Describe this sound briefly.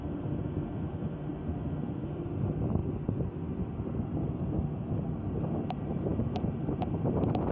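Steady rumble of a vehicle in motion heard from on board: engine and road noise.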